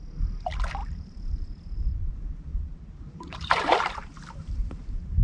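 Water splashing twice, a short splash about half a second in and a louder, longer one around three and a half seconds in, as a hooked carp thrashes at the surface while it is reeled in.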